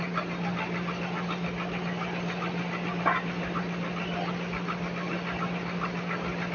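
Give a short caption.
Sawmill machinery running steadily without cutting, a constant mechanical hum.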